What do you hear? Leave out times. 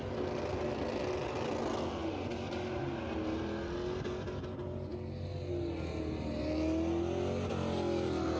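A truck engine revved hard several times in quick rises and falls.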